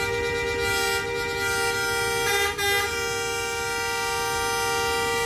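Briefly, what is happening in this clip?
Several bus horns sounding together in long, overlapping held blasts.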